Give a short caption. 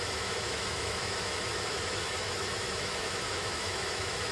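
Steady fan-like hum and hiss, with no other sound standing out.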